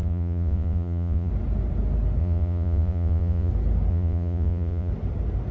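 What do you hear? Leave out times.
Truck engine and road noise heard inside the cab while driving at steady speed: a continuous low rumble that rises and falls slightly with the road.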